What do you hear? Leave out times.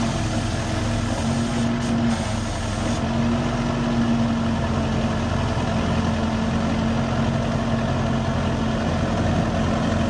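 Ford F550's 7.3-litre V8 diesel engine idling steadily.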